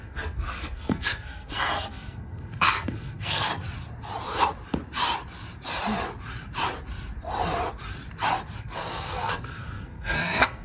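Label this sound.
breathing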